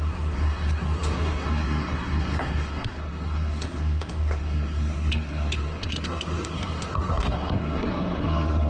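Metal clicks and knocks as a rusty power steering cooler is worked out from behind a pickup's grille: two sharp clicks, then a burst of knocking and rattling near the end, over a steady low rumble.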